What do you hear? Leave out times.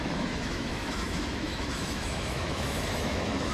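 Freight cars of a long CSX manifest train rolling past: a steady, loud rumble and clatter of steel wheels on the rails, with a few sharper clanks along the way.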